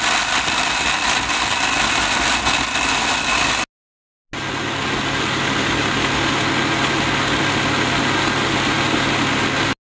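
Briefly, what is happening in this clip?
Philips countertop blender running, grinding grated coconut with water to make coconut milk.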